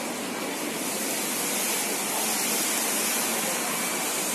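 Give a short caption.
Steady rushing noise with no distinct events, like wind, water or distant traffic.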